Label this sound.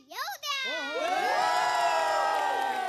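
crowd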